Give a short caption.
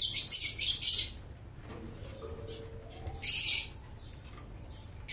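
Caged parakeets giving short, harsh, high-pitched screeches in scattered bursts, about ten in all, with wing flapping in the cage.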